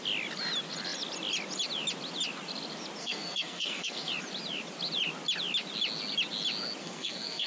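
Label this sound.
birds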